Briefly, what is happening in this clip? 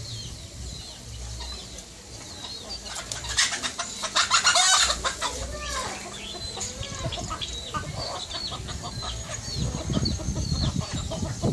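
Domestic chickens, roosters and hens, clucking and calling.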